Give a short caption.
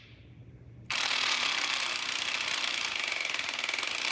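Cordless impact driver hammering on jammed double nuts, trying to back a corroded cylinder-head stud out of a 1966 MG Midget engine.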